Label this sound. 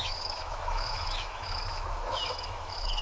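insect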